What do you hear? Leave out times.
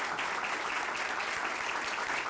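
Sustained applause from a large audience giving a standing ovation.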